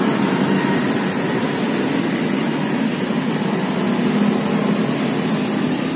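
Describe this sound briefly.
A steady mechanical hum with a low, even drone, unchanging throughout.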